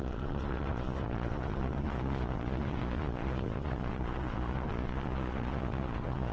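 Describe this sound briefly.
Loud, steady wind rush on the microphone, as when riding at speed.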